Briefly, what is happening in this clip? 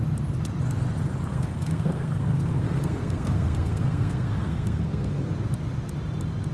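Steady low rumble of road traffic, with a few sharp metallic clicks of tongs and scissors.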